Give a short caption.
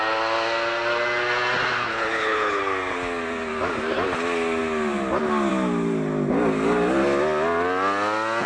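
Wolf Thunder E2SS 1000 race car's 1000 cc motorcycle-derived engine revving hard up a hillclimb. Its pitch climbs and drops again and again as it accelerates and slows for bends.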